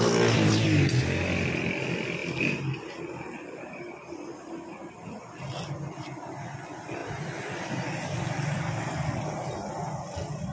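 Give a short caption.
A motor vehicle drives past on the road.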